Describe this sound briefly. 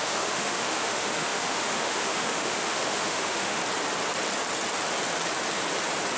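Steady rain falling, an even hiss that never lets up, with no thunder.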